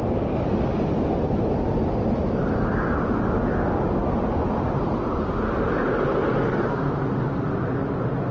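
Steady rush of strong wind and choppy water, with the low drone of a motorboat engine underneath; it swells slightly twice.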